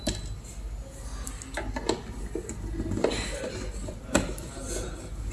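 A screwdriver clicking and scraping in the screws on the underside of a thermal receipt printer as they are undone. There are scattered sharp clicks, the loudest about four seconds in, over a steady low hum.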